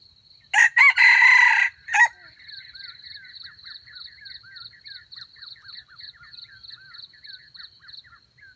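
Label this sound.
rooster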